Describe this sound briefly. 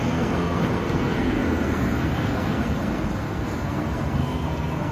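City road traffic.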